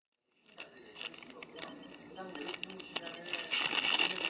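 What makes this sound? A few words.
dry ice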